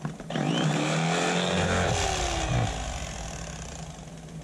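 A motor running. About half a second in, its sound swells, rising in pitch and loudness, then falls and fades away over the next few seconds.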